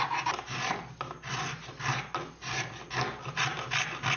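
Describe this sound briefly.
A metal hand file rasping across a walnut spoon blank.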